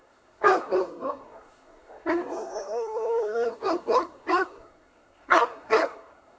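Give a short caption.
A dog barking in quick runs of several barks with short pauses between them.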